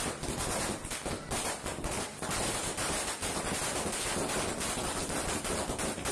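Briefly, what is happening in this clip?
A string of firecrackers exploding in rapid, continuous bangs at close range.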